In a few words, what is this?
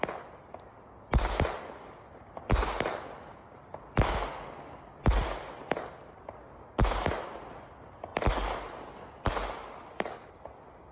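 firework cake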